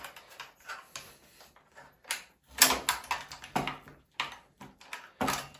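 Ryobi 3835 chainsaw's guide bar and chain being fitted onto the saw body by hand, plastic and metal parts knocking and clicking together. A string of sharp knocks, the loudest about two and a half, three and a half and five seconds in.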